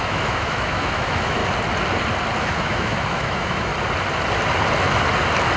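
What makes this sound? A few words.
stream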